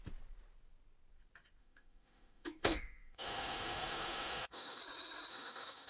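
Light knocks, then one sharp tap as a punch marks the spot, then a cordless drill with a step drill bit boring through square steel tube. The drilling starts about three seconds in, breaks off abruptly about a second later, and resumes quieter until just before the end.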